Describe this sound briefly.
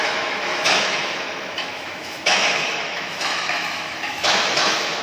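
Arc welding on steel honeycomb beams: a steady crackling hiss.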